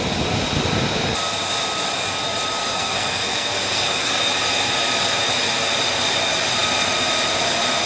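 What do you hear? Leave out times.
F-35B's Pratt & Whitney F135 jet engine running on deck with a steady whine: several high tones held over a hiss.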